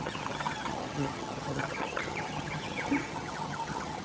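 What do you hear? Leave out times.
A woodpecker fighting a snake at a tree trunk.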